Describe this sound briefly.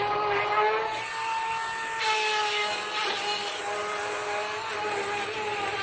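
EGO 18-inch 56-volt battery chainsaw cutting through a log: a steady electric motor-and-chain whine whose pitch shifts as the chain bites into the wood.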